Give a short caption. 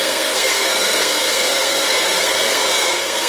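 Electric mixer running steadily, beating heavy cream with brown sugar syrup until it just thickens into a frothy topping.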